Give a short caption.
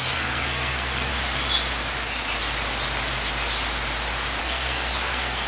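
Outdoor ambience: a steady background hiss with birds chirping now and then, short high calls dotted through it.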